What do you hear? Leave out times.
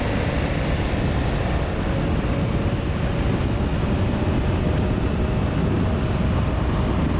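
A KTM 1290 Super Adventure's V-twin engine running steadily at road speed under heavy wind rush on the microphone. The engine note rises and falls gently with the throttle.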